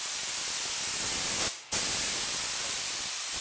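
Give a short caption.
Compressed-air gravity-feed spray gun hissing as it sprays epoxy primer in long passes.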